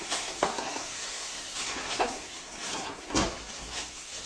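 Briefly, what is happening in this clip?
Plastic shipping bags and mailer parcels rustling as they are handled, with a few dull thumps as packages are set down on a table.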